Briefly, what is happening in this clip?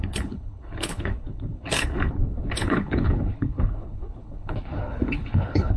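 Socket ratchet wrench clicking in short irregular runs as it tightens the nut on a Vespa PX crankshaft, the nut being brought up as tight as it will go.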